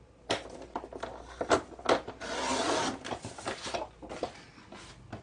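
Paper trimmer cutting a sheet of paper: clicks and rustling as the sheet and rail are set, then a short scraping swish as the blade slider runs along the rail, followed by a few more light clicks.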